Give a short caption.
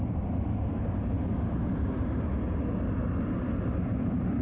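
Boeing 737 twin jet engines at takeoff power through the takeoff roll and lift-off.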